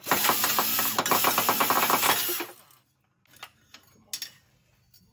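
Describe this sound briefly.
Pneumatic air ratchet running in five bursts.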